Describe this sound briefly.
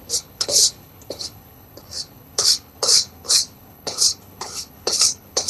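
Metal spatula scraping and knocking against a wok.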